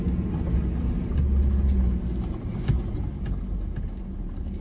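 Ford Ranger PX3 running as it drives slowly up a dirt 4x4 track, a steady engine note over low rumble that eases off a little past halfway, with a few short knocks from the track.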